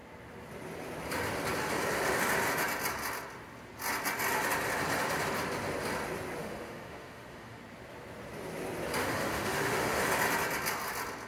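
Tote-mover track conveyor carriers rolling around curved aluminium rails with a rattling mechanical rumble. The sound swells and fades as the carriers pass, with a sudden jump in loudness about three and a half seconds in.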